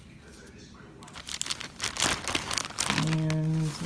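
Clear plastic bag crinkling and rustling as it is handled, starting about a second in. Near the end a woman's voice holds one steady hum.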